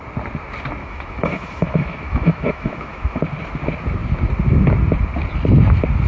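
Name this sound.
footsteps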